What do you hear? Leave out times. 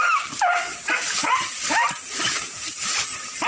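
Hunting beagles bay and yelp in short, high, rising-and-falling calls, one after another and sometimes overlapping, giving tongue on a chase. Underneath, brush rustles and snaps as someone pushes through the undergrowth after them.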